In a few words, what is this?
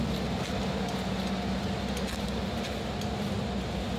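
mechanical hum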